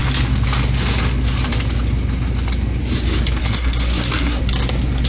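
Irregular light tapping of footsteps on a tile floor over a steady low hum.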